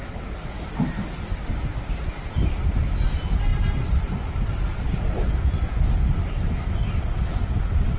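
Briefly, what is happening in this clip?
A cow being milked by hand into a steel pail.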